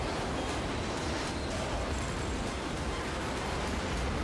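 Fighter jet engines running in flight, a loud steady rushing roar, with faint scattered clicks over it.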